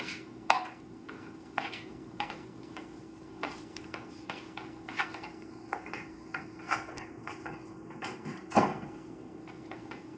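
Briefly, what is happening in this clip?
A spoon stirring in a plastic mixing bowl.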